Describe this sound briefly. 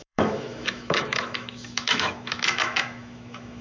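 A fluffy puppy mouthing and licking a glass tumbler, its teeth and tongue clicking and clinking against the glass in quick, irregular bursts.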